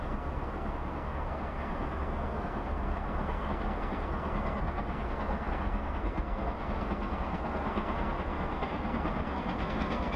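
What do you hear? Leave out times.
FS Gr 625 steam locomotive hauling a train of coaches along the line, a steady continuous running noise of locomotive and wheels on the rails.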